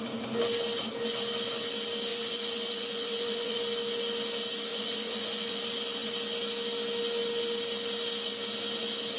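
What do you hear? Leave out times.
Homemade CNC lathe turning a nylon workpiece at 500 rpm with a carbide insert, running with a steady hum and a high whine as the nylon comes off in a long stringy chip.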